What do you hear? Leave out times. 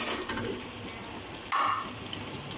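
A metal ladle clinking against a metal cooking pan: a few light clicks.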